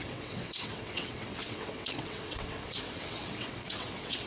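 Bare fingers kneading and mixing rice with curry on a metal plate: a run of soft wet squishes and small clicks, a few a second, with one sharper click about three-quarters of a second in.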